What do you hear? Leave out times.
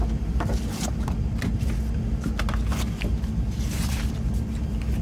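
Paper CD booklet and inserts being handled, a run of page rustles and small clicks.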